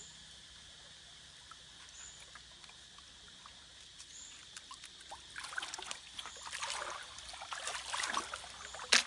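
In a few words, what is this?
water splashing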